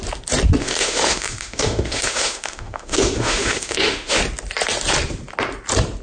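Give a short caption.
Thick glossy slime with foam beads mixed in, squeezed, poked and stretched by hand: irregular bursts of sticky crackling and popping as air pockets burst.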